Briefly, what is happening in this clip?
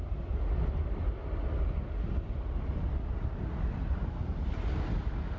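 Steady, heavy low rumble of a Boeing 777-300ER's GE90 jet engines as the airliner rolls along the runway.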